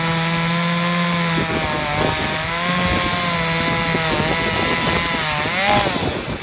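Gas chainsaw running, just cold-started, and cutting into a dead tree branch; its engine pitch wavers with the load and dips and recovers about five and a half seconds in.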